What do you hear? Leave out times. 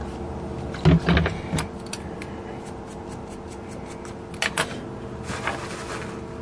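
Small hand tools and parts being handled on a wooden workbench during circuit-board repair work: scattered sharp clicks and knocks over a faint steady hum.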